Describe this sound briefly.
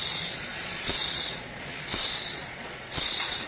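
Angle grinder sharpening the teeth of a steel band saw blade.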